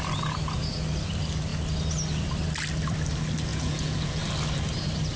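Steady low engine hum from a moored fishing boat, with water lapping against the hulls. Near the end the hum drops out and a rougher rushing noise takes over.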